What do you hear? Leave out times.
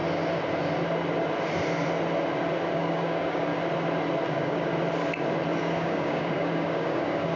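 A steady machine-like hum made of several held tones.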